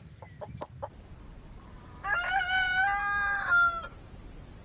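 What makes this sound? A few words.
rooster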